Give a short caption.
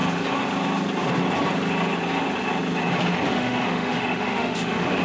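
A 250 kg pan mixer running, its electric motor and belt drive turning the mixing blades in the steel pan.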